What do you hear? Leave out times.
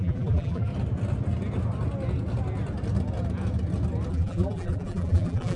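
A slow procession of classic cars driving past, their engines rumbling steadily, with a car revving up now and then.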